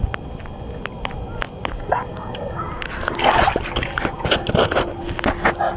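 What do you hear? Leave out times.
Shimano Ocea Jigger F Custom conventional jigging reel being cranked under load during a long fight with a big fish: irregular clicks and knocks from the reel and its handling, with water sloshing against the boat now and then.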